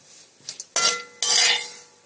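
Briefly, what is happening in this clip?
Chopped coconut pieces sizzling as they fry in a pan, stirred with a metal spoon.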